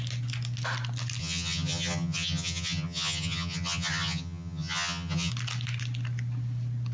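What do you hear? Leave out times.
Thin plastic blind-bag packaging of a Shopkins toy crinkling and tearing as it is picked open by hand, in many short irregular crackles, over a steady low hum.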